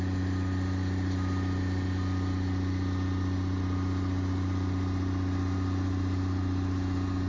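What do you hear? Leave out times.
Tracked asphalt paver's diesel engine running at a steady speed as the machine creeps onto a lowboy trailer: a loud, even, low hum that hardly changes.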